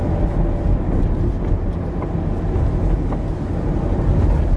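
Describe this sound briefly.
Steady engine and road rumble inside a moving car's cabin while driving.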